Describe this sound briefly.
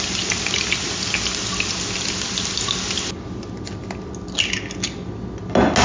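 Egg fried rice stir-frying in a nonstick pan.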